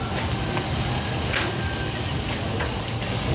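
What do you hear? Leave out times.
Marinated pork chops sizzling steadily on a small charcoal grill over glowing coals, with a few sharp clicks.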